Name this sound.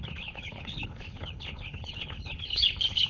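chick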